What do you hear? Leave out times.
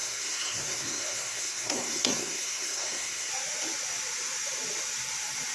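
A metal spoon stirring thick cooked urad dal in an aluminium pot, with a few light clinks against the pot over a steady hiss.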